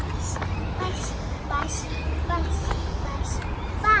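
A steady low rumble, with short faint voices in the background.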